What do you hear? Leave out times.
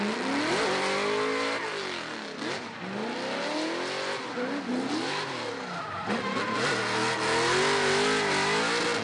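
Corvette drift car's engine revving up and down again and again as it drifts. Its rear tyres spin and squeal against the pavement the whole time.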